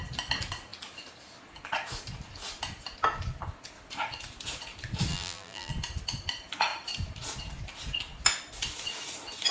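Close-up mealtime sounds: chopsticks clicking against plates and bowls, with chewing and noodle slurping in between.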